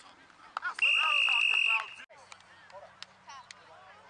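A whistle blown once in a single steady, shrill blast lasting about a second, the loudest sound here, blowing the play dead after the tackle pile-up. Voices shout around it.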